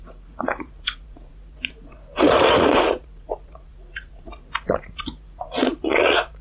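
Close-miked eating sounds of fermented sweet rice soup with glutinous rice balls taken from a spoon: wet mouth clicks and chewing, a loud slurp of under a second near the middle, and two shorter slurping bursts near the end.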